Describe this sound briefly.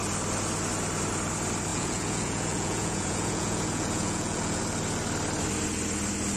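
Ford 3600 tractor engine running steadily under load, driving a haramba thresher that is threshing mustard.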